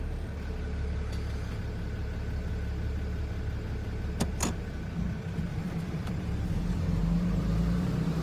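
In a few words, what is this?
car interior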